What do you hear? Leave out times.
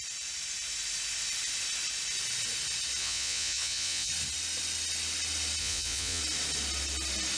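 Steady loud hiss of steam blowing off from a miniature live-steam locomotive.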